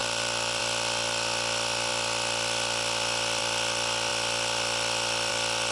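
Ryobi 18V cordless handheld high-pressure inflator running steadily with its trigger held, its small piston compressor pumping air into an underinflated car tyre.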